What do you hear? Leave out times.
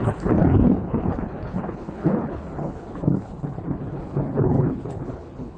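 Thunder from a tropical thunderstorm.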